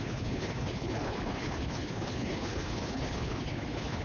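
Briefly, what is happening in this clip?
Steady machinery noise: a low rumble under an even hiss, unchanging throughout.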